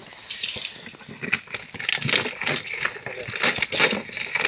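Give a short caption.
Cardboard boxes being handled and torn open by hand.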